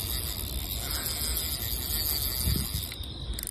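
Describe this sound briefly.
Steady low outdoor rumble with faint high insect chirring.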